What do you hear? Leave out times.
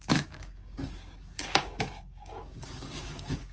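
Small objects being set down and arranged on a desk by hand: a string of irregular clicks, taps and knocks with some handling rustle.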